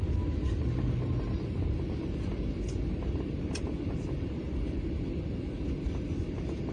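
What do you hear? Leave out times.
Steady loud rumble inside a jet airliner's cabin during the landing roll on the runway, with spoilers raised.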